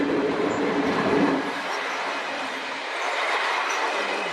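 Train running on the rails: a steady drone stops about one and a half seconds in, leaving a rushing noise of the wheels on the track. A short falling tone comes near the end.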